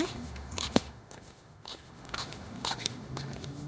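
Irregular light clicks and scuffs of footsteps in sandals on a concrete sidewalk, mixed with the rustle and knocks of a hand-held phone, with one sharp knock about a second in.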